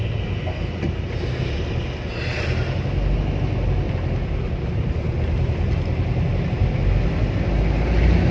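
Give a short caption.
Car interior while driving slowly: steady engine and road noise, with tyres running on a wet road.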